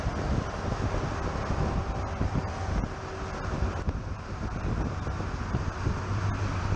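Wind rushing over a moving camera's microphone over a loud, steady rumble of highway road and tyre noise as a truck drives on the motorway.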